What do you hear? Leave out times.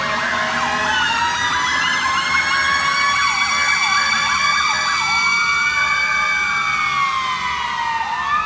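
Several fire truck sirens wailing at once, their rising and falling tones overlapping.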